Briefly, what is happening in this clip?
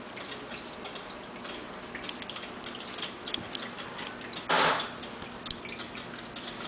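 Steady trickling and dripping from a small terrarium waterfall filter.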